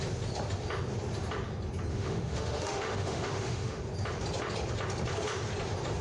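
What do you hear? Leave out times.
Pic du Jer funicular car running along its rails: a steady rumble with a low hum and frequent irregular clicks and rattles from the wheels on the track.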